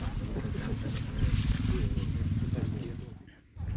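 Indistinct voices of several people talking over a steady low rumble. The sound cuts out abruptly about three and a half seconds in, then resumes.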